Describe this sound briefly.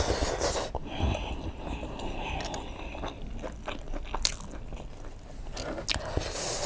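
Close-up eating: a person chewing big hand-fed mouthfuls of rice and buffalo meat curry, with irregular mouth clicks and smacks throughout.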